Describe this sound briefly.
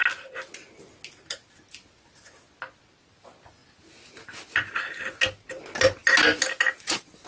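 Intermittent metallic clinks, knocks and scrapes of hand tools and engine parts being handled.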